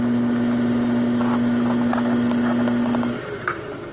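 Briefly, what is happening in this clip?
Electric pottery wheel motor humming steadily as it spins.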